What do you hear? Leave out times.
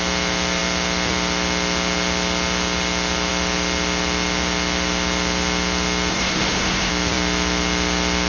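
Steady electrical hum and buzz on the recording, many even tones stacked over a light hiss, at a constant level.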